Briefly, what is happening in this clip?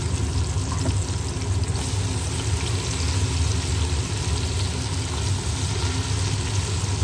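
Chopped onions sizzling in hot oil in a large pot.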